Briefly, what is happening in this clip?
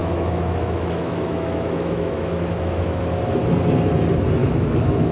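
A loud, steady mechanical drone with a few held tones, like a vehicle or machine running.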